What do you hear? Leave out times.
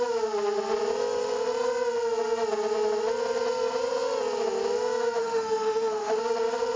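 Motors and propellers of an FPV racing quadcopter, heard from on board, whining steadily with the pitch rising and falling as the throttle changes.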